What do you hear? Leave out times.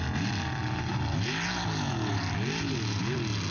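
Big block Ford V8 of a one-ton mud bog truck running at high revs under full throttle.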